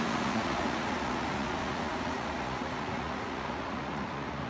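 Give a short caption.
STM Azur (MPM-10) rubber-tyred metro train accelerating out of the station.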